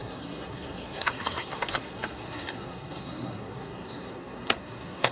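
Steady outdoor nature ambience: a soft hiss with a few short bird chirps, and two sharp clicks near the end.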